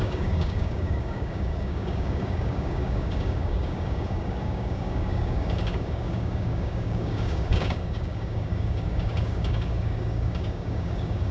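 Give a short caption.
Scania single-deck bus engine and drivetrain driven hard, heard from inside the rear of the saloon: a loud, heavy low drone with body rattles.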